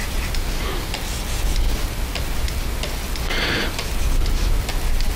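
Light, irregular clicks of a pen stylus on a drawing tablet, several a second, with a brief soft hiss about three and a half seconds in.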